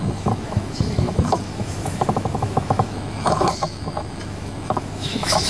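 Microphone handling noise as the microphone is worked loose from its stand and taken in hand: a string of clicks, knocks and rubbing, with a quick run of small ticks in the middle and a heavier cluster of knocks about three and a half seconds in.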